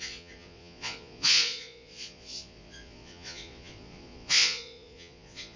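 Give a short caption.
A hammer striking a hand tool held against the bracket of a stainless steel window grill: a dozen or so sharp, irregular metallic blows, each with a brief ring.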